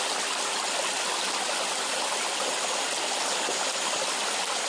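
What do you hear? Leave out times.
Steady rushing of a river.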